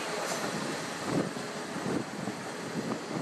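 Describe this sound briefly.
The Kazekko diesel railcar running along the Karasuyama Line, heard from on board: a steady rail rumble with wheels clattering irregularly over the track.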